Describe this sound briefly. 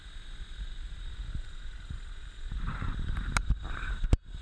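Radio-controlled scale Bell 47 model helicopter hovering, its rotor and drive giving a steady high whine over a rushing, gusty rumble of rotor wash on the microphone.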